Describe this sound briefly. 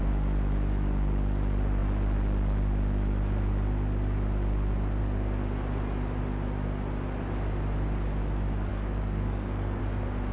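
Steady, loud hum of several fixed low tones over a dense hiss, picked up through the onboard FPV camera of a radio-controlled sailboat under sail.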